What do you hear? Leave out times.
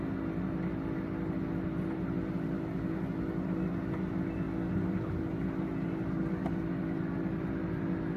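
Stainless-steel poultry cutting machine running steadily, its electric motor giving an even hum.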